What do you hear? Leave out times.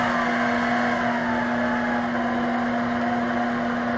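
Benchtop mini metal lathe running with nothing in the chuck.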